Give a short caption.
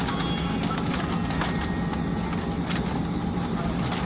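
Cabin noise of a Boeing 737-900ER taxiing.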